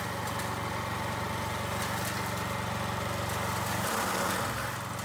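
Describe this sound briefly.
Vezdekos TS 1000 walk-behind brush mower running under load, its engine steady while the blades chop through dense dry weeds and brush and throw out the cut debris.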